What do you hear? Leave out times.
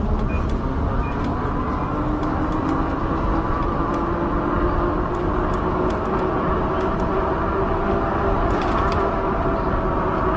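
Fat-tire e-bike underway: a steady hum of several tones that drifts slowly up and down in pitch with speed, over a constant low rumble.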